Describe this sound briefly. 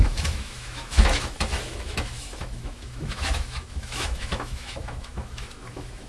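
Irregular knocks, thumps and clatter of someone standing on a metal folding attic ladder and moving things about in the attic.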